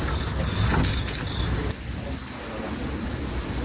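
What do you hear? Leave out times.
A steady, high-pitched insect trill.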